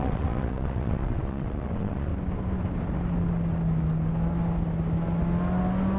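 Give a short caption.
A 2004 Chevrolet Cavalier mini-stock race car's 2.2-litre four-cylinder engine, heard from inside the cockpit, running hard while lapping a dirt oval.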